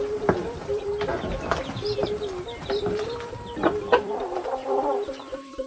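Chickens clucking, a run of short repeated calls, with scattered light clicks of a spoon stirring in a metal cooking pot.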